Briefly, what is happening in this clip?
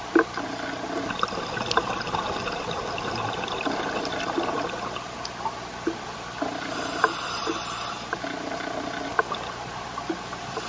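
Underwater ambience heard through a camera housing: scattered sharp clicks and crackles over a steady hiss.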